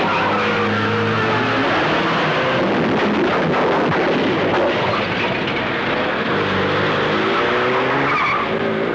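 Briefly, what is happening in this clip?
Two cars' engines revving hard, rising and falling in pitch, with tyres squealing through the turns of a car chase.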